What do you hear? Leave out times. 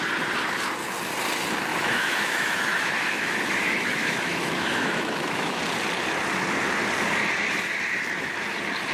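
Engines of several racing karts running at race pace as they lap the track, rising and falling in pitch as they accelerate and lift, and loudest as the pack passes closest.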